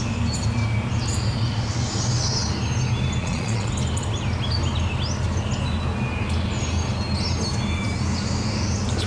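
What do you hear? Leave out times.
Wild songbirds chirping and calling, many short high calls over a steady outdoor background.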